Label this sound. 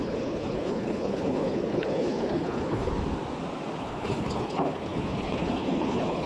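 surf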